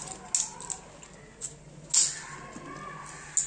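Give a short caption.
Close-up eating sounds of fish curry and rice eaten by hand: wet mouth sounds and chewing, with a scatter of sharp clicks and smacks.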